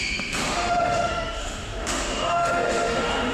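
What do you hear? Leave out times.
Badminton rally: sharp racket-on-shuttlecock hits at irregular intervals.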